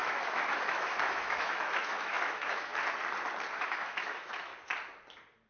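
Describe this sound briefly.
A roomful of people applauding.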